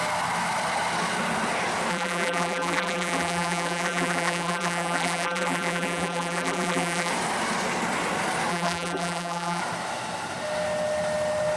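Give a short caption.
A KAI Commuter electric train passing a level crossing, a dense rush of wheel and rail noise.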